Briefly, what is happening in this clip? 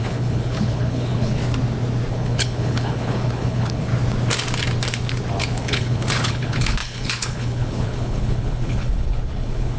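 Steady low hum of kitchen equipment under repeated clinks, scrapes and knocks of metal utensils and a waffle iron being worked.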